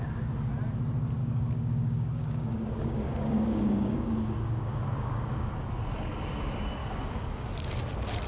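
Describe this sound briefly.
A steady low engine hum with street traffic, from a parked truck or passing cars.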